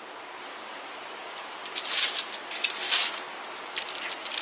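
Aluminium foil crinkling in a few short bursts as hands pull apart grilled chicken on it, over a steady background hiss.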